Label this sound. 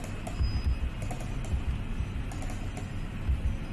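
keyboard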